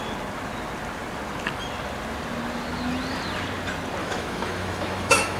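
Steady outdoor background hiss with faint, distant bird chirps, and one short, sharp sound about five seconds in.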